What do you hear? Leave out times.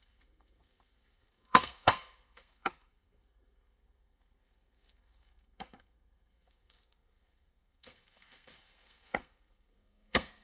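A blade chopping into bamboo with sharp, hard strokes.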